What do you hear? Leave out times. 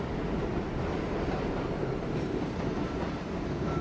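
Budd R32 subway train pulling out of the station and running past, a steady loud noise of steel wheels on the rails with some clickety-clack.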